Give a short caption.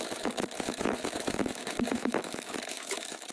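Freshly lit kindling fire crackling and popping in the firebrick-lined firebox of a wood-burning cookstove, over a steady rushing noise.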